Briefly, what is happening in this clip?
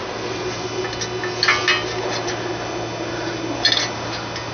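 An L-shaped positioning bracket is knocked and clinked into place against a car's front wheel hub.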